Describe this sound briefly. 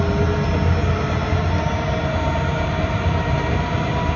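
Vaculiq2000 vacuum fruit-processing line running under load while puréeing strawberries.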